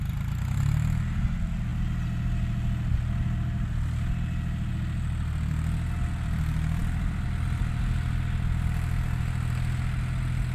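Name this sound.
tractor engine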